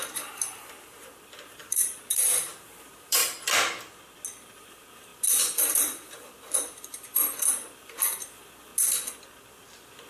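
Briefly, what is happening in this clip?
Irregular metallic clinks and rattles of hand tools on a benchtop milling machine's head during a tool change: a wrench on the drawbar and a strap wrench gripping the spindle.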